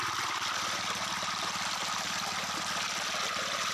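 Water gushing steadily out of a pump's outlet pipe and splashing into an irrigation ditch, with the petrol engine driving the pump running steadily underneath.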